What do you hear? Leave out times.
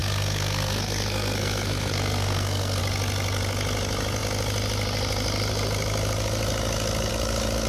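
Fordson Major diesel tractor engine running hard and steady under full load while dragging a weight-transfer sled on a tractor pull.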